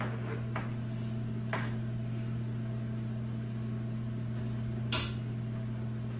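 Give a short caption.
Metal kitchen utensils knocking and tapping against a frying pan: a few single clicks.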